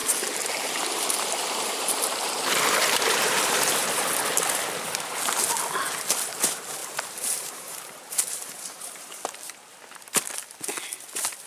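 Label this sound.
creek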